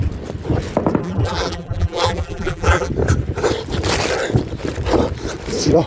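Muffled rustling and scraping handling noise on a phone's microphone, with irregular soft knocks, as the phone is carried with its lens covered.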